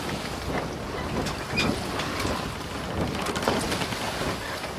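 Wind buffeting the microphone over outdoor harbour ambience, with a few faint clicks and knocks scattered through.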